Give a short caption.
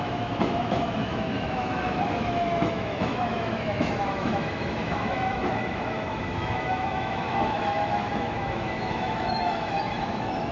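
A JR West 223-series electric train pulling into the station and slowing to a stop. Its motor whine glides down in pitch over running noise from the wheels and rails.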